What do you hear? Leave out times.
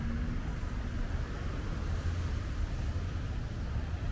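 Street traffic: a steady low rumble of passing vehicles.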